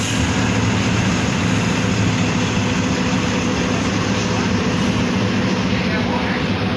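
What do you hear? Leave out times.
Diesel engine of a Volvo coach with a Marcopolo body, running steadily at low revs as the bus moves off slowly: a loud, even low hum.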